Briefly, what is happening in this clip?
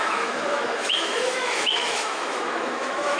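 Red-vented bulbuls calling.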